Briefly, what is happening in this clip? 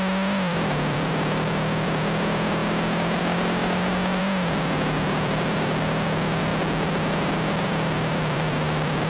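Motorcycle engine running under way, heard through a dashcam's microphone along with a steady rush of wind noise.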